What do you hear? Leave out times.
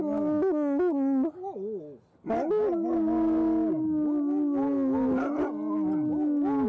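Siberian husky howling.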